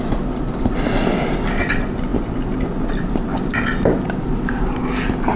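A metal fork clinking and scraping against a dinner plate as food is picked up, with a few sharp clinks about one and a half and three and a half seconds in.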